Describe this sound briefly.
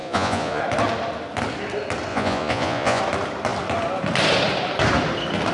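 Handballs repeatedly bouncing and thudding on a wooden sports-hall floor as players dribble, pass and shoot, with indistinct shouts and chatter from the players ringing in the large hall.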